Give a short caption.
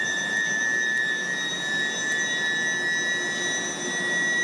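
IGBT induction heating furnace running, giving a steady high-pitched whine over a rushing background noise.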